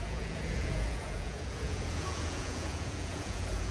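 Steady city street noise on a wet, windy day, carried by a deep rumble of wind on the microphone and passing traffic.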